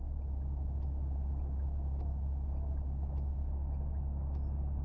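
Cabin noise of a VW Gol CHT 1.6 cruising on a wet highway: a steady low engine and tyre drone. A short click with a faint squeak comes about every second and a bit, in time with the windshield wipers sweeping.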